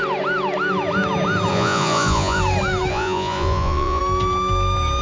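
Police siren in a fast yelp, about three rises a second, switching about two and a half seconds in to a slow wail that climbs steadily.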